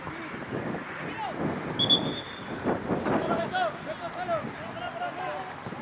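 Referee's whistle blown once, a short shrill blast about one and a half seconds in, calling a foul. Distant shouting from players and spectators runs underneath.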